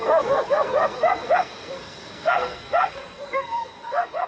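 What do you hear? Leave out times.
Different dogs barking in a string of separate recordings. First comes a quick burst of barks.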